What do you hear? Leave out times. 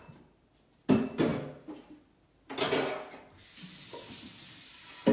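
Dishes clattering as they are handled.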